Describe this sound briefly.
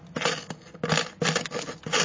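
Plastic card scraping thick, snowy frost off a freezer's inner wall.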